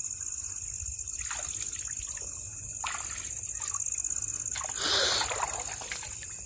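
Night insects chirring steadily at a high pitch over a low outdoor rumble, with a short splash of water about five seconds in and a single sharp knock near seven seconds.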